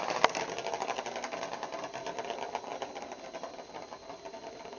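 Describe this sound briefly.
A ball whirring around the plastic track of a round cat scratcher toy.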